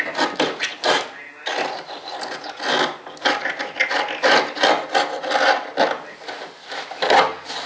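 Hand sanding along the leading edge of a molded RC jet wing: rhythmic rasping strokes, about three a second, with a short pause near one and a half seconds in.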